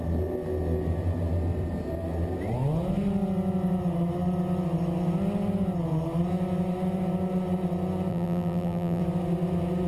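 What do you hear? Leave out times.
Blade 350 QX quadcopter's motors and propellers whining, heard from the camera on its own frame.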